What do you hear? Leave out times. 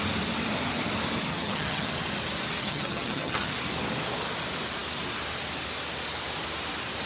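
High-pressure spray wand of a self-service car wash hissing steadily as it rinses a car, the water spray striking the bodywork and wet floor.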